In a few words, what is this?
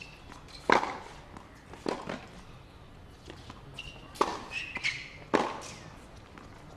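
tennis racquet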